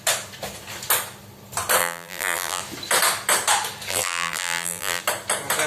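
Table tennis rally: the celluloid-type ball clicking off the bats and bouncing on the table, a string of sharp ticks at about three a second.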